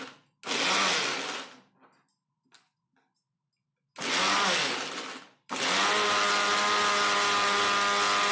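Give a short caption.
Electric mixer grinder (mixie) grinding chopped pineapple and cinnamon without water into a purée for pineapple jam. It pulses in three short bursts.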